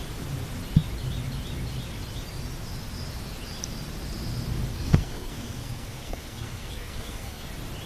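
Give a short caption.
Outdoor woodland ambience: faint high bird chirps over a steady low rumble of wind and movement on the microphone.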